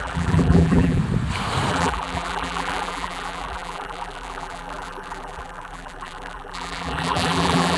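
Small waves washing on the shore, with wind gusting across the microphone; the gusts swell about half a second in and again near the end.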